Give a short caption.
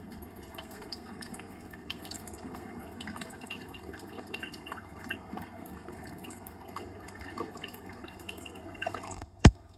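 Keurig K-Duo coffee maker brewing into its glass carafe: faint dripping and trickling of coffee into the carafe over a steady low hum.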